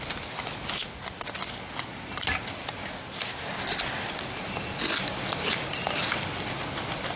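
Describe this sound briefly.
Knife blade whittling a wooden spoon blank.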